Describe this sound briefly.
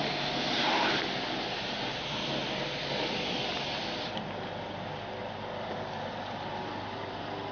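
Steady engine drone under outdoor background hiss.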